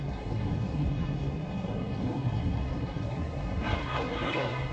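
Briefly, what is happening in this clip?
Steady low rumble of slow, congested city traffic heard from inside a car.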